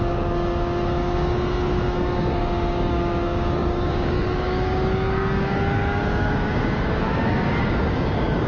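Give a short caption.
Honda CBR600RR's inline-four engine running at steady high revs under wind rush.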